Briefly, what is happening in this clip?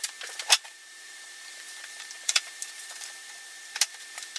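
Vinyl click-lock planks being handled and fitted by hand on a subfloor: scattered sharp clicks and taps.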